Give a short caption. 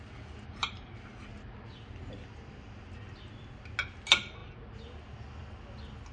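Fork and knife clinking against a plate while eating: a few separate sharp clicks.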